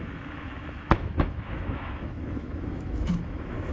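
Two sharp firework bangs about a third of a second apart, a little over a second in, over steady low background rumble.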